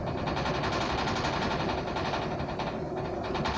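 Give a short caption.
Inside a moving double-decker bus: a steady engine and road rumble with frequent brief rattles and knocks from the bodywork.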